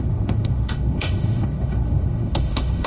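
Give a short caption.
Brass HO-scale 4-6-6-4 Challenger model running on track: a low, steady hum from its motor and spur-gear drive, with sharp metallic clicks as the centipede tender's wheels cross gaps in the rail.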